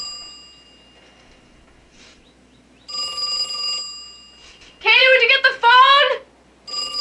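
Telephone bell ringing: short rings about four seconds apart, each fading out. Between the second and third rings, a high voice sounds twice.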